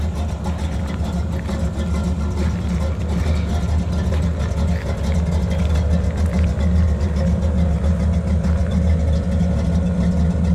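1965 Chevy C10's V8 engine idling steadily.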